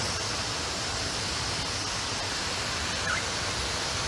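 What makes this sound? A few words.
cockatiel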